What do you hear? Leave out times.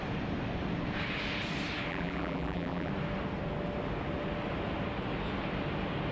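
Machinery of a running twin-screw extruder corn ring pellet production line.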